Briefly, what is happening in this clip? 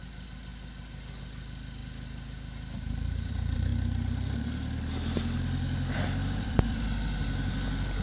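Land Rover Defender Td4's four-cylinder turbodiesel running quietly.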